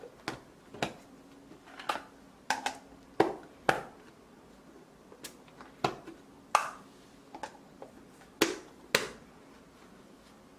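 White plastic lids being pressed and snapped onto the rims of glass jars, making a series of a dozen or so sharp, irregular clicks and snaps.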